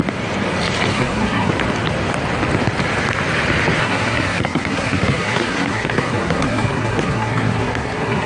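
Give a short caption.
Outdoor wind on the microphone over floodwater, a steady rushing haze with scattered small clicks and pops.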